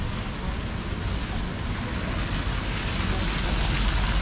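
City street ambience: a steady wash of traffic noise with a low rumble, swelling louder about three seconds in.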